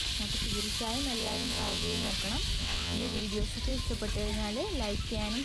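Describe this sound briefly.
Chicken pieces sizzling in a hot pan while they are stirred, the spoon scraping the pan in repeated short squeaky strokes.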